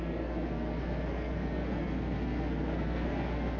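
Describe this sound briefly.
Steady car noise heard from inside a car's cabin: an engine running evenly under a low hum, with no sudden events.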